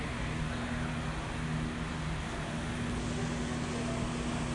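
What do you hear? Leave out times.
Steady hum and rushing noise of a ventilation fan.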